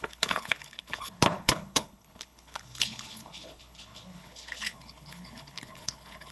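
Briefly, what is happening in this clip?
A utensil stirring and scraping batter in a glass mixing bowl, with many quick, irregular clicks and taps against the glass.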